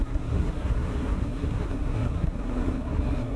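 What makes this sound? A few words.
motorcycle engine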